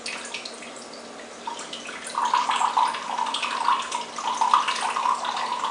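Soy sauce poured from a bottle into a glass measuring cup: at first scattered drips, then a steady stream from about two seconds in.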